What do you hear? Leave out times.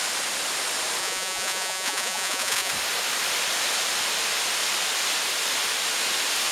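Waterfall pouring down a rock cliff into a plunge pool: a loud, steady rush of falling water.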